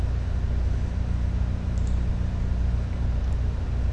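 Steady low hum in the background, with a couple of faint ticks about two seconds in and near the end.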